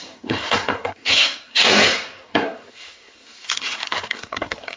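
Drawers being assembled: two short bursts of a power drill driving screws, with sharp clicks and knocks of the parts and a quick run of small ticks near the end.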